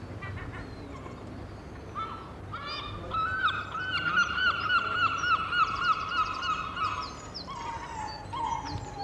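Gulls calling: a long run of rapid repeated yelping calls, about four a second, followed by a few longer drawn-out calls near the end.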